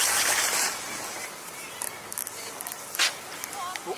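A common dolphin surfacing and blowing: one short, sharp puff of breath about three seconds in, over a soft hiss of water and air. A brief rush of noise fills the first second.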